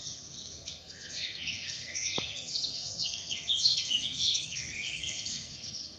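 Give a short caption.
Morning birdsong: many small birds chirping and singing at once, a dense, unbroken tangle of high chirps and trills.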